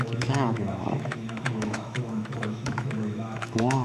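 Quick, irregular clicks like typing on a computer keyboard, over a steady low hum and a muffled voice that is not made out as words.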